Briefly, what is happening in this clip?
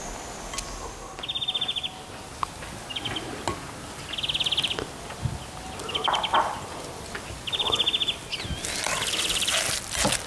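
Metal spoon stirring and scraping wet grated beetroot in a glass bowl.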